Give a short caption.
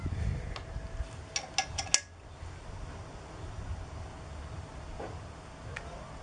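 Ratchet spanner clicking and metal knocking as the bolt of a homemade puller is wound tighter against a Villiers 11e Dynastart still stuck fast on its crankshaft taper.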